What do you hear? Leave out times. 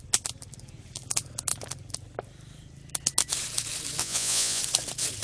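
Small wood fire of sticks crackling.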